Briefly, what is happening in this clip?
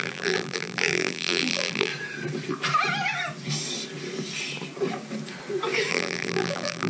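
Stifled, squeaky laughter and squeals from several men trying to keep quiet.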